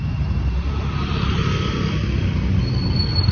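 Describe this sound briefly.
Wind rumbling unevenly on the microphone of a handlebar-mounted phone as a bicycle rolls along, mixed with engine noise from motorcycles and cars on the road ahead.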